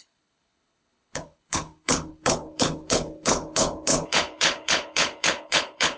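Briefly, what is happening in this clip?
Hammer blows flattening a thin, bent steel part of a charcoal iron on the flat anvil face of a bench vise.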